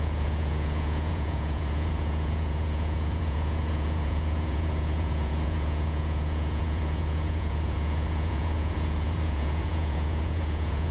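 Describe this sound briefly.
Single-engine light aircraft's engine and propeller running steadily in flight, a loud, even hum with steady low tones and wind noise, heard from inside the cabin.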